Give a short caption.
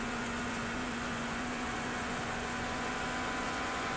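Ferrari F430 GT race car's V8 engine heard from inside the car.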